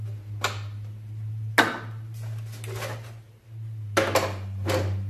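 Plastic engine cover being pulled off a Saab 2.8 V6 turbo: about five hollow knocks and clunks spread over a few seconds as it comes off its mounts, the sharpest about one and a half seconds in, over a steady low hum.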